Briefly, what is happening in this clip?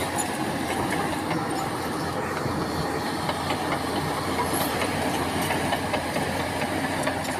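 Crawler bulldozer working: its diesel engine runs steadily under the continuous metallic clatter of its steel tracks.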